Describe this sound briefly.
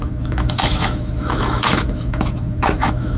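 Hands handling small cardboard knife boxes and their plastic wrapping: soft rustling broken by sharp clicks and taps.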